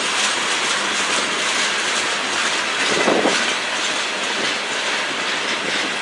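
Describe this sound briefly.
Freight cars of a passing train rolling by: covered hoppers, a centerbeam lumber car and tank cars.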